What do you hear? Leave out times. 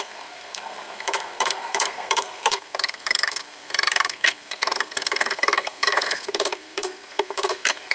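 Hand chisel cutting and paring a shallow mortise in pine: a long run of irregular sharp clicks and short scraping cuts.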